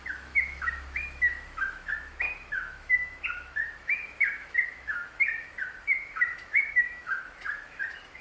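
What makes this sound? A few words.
songbird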